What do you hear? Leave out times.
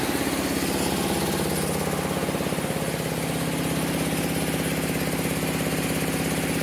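Diesel engine of a rice-milling machine running steadily under load.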